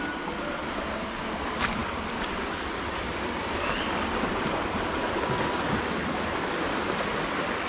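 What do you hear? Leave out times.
Steady rushing of a shallow river flowing over rocks.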